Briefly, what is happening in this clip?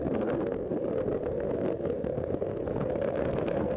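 Suzuki GS500E parallel-twin engine running at road speed, heard together with the rush of wind over the bike-mounted camera's microphone.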